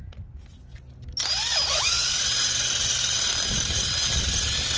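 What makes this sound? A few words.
power drill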